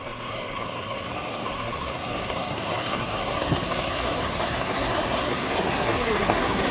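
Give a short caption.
Massey Ferguson 4299 tractor pulling a John Deere 592 round baler through alfalfa, its engine and the baler running loud and close.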